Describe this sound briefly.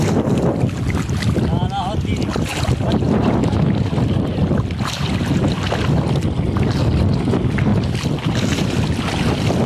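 Wind buffeting the phone's microphone: a loud, steady rumble over open floodwater.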